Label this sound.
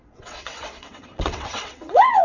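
trampoline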